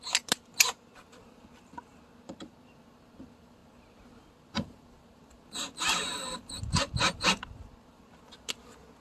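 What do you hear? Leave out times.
Cordless drill and its chuck being handled and swapped by hand: scattered clicks and knocks.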